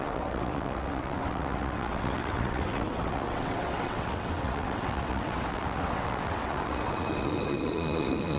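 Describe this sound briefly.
Alstom Citadis light-rail tram running past on curved track, a steady rolling rumble.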